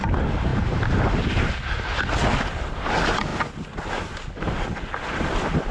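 Wind buffeting the microphone during a downhill ski run, with a hiss of skis on snow surging every second or so.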